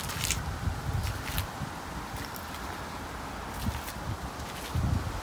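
Footsteps as someone walks round a parked car, over a low rumble, with a sharp click at the start and another about half a second in.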